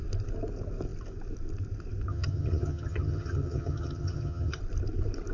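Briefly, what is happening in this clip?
Underwater sound picked up by a camera in its waterproof housing: a steady muffled rumble of moving water, with scattered sharp clicks and pops.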